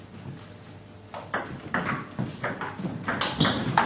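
Table tennis ball clicking off the bats and the table in a rally: quiet at first, the first hit about a second in, then a run of sharp ticks coming closer together.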